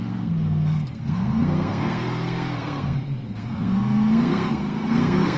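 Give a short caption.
Off-road race car's engine revving up and down over and over, with the throttle worked in short surges as it crawls up a boulder hill.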